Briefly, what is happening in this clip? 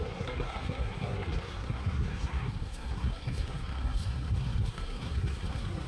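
Farm tractor's diesel engine running as it drives slowly.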